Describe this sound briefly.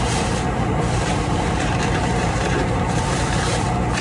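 Thin plastic shopping bag rustling and crinkling while styrofoam takeout containers are handled and packed into it, with scrapes of the foam boxes and a few sharp knocks. A steady low hum runs underneath.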